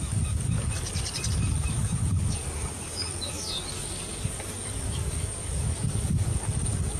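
Wind buffeting the microphone in low rumbling gusts, with a few faint bird chirps about two and a half to three and a half seconds in.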